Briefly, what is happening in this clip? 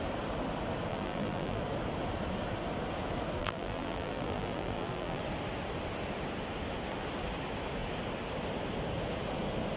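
Mediterranean surf breaking and washing up the shore, a steady rush of waves.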